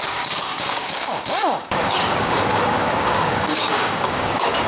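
Pneumatic impact wrench working the swing-arm bolts of a Royal Enfield motorcycle. A run of sharp metallic knocks lasts about two seconds, then gives way to a steady, continuous run.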